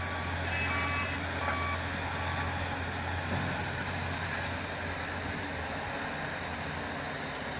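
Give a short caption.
Large Hitachi hydraulic excavator running steadily while digging a trench, its engine and hydraulics working under load.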